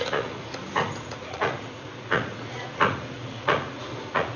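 A steady run of short scraping strokes, about three every two seconds.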